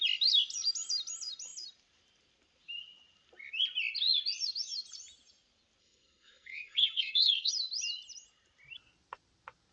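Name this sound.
songbird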